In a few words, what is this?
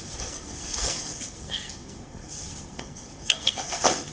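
pigeon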